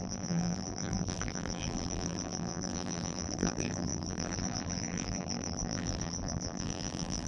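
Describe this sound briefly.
Crickets chirping steadily in a fast, even trill.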